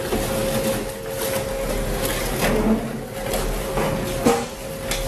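Twin-shaft industrial shredder running with a steady whine while its hooked cutter discs tear through rubber tyres, with irregular crunches and a sharp crack about four and a half seconds in.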